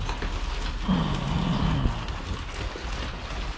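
Pit bull puppies eating dry kibble off a wooden floor: scattered crunching and claws clicking on the boards. A short low vocal sound comes about a second in.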